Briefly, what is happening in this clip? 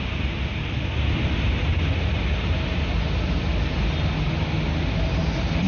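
Steady hiss of rain falling on a wet street, with vehicles passing on the wet road.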